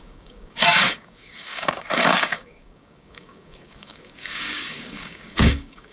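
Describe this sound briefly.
Steel shovel scraping and digging into sand, tipped into a metal wheelbarrow.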